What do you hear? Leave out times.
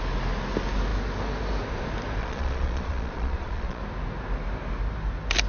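Street ambience with a car passing by.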